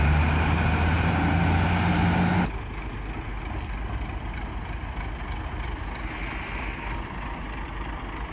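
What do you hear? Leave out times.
Heavy diesel engine running, its low note rising and falling several times as it works. After a cut, a quieter truck engine runs steadily.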